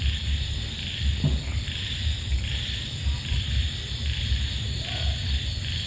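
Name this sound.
animal chorus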